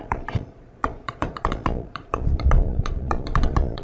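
Stylus tapping and scraping against a tablet screen while handwriting words, as a quick, irregular run of small clicks that gets denser after about a second.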